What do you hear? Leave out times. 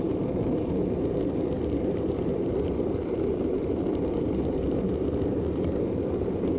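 Model diesel multiple unit running along the track, a steady rumble heard from a camera on board, with occasional sharp clicks.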